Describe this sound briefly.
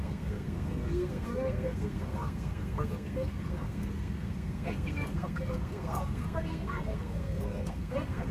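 Steady low rumble inside a jet airliner's cabin while it sits on the ground, with faint scattered voices of people talking over it.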